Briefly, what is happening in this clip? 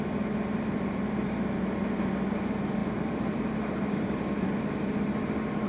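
Steady engine drone and road noise heard from inside a moving vehicle's cabin, a constant low hum that holds even throughout.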